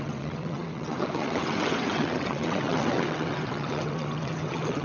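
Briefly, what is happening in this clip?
A steady low motor hum that shifts pitch a few times, over water sloshing and splashing in uneven swells.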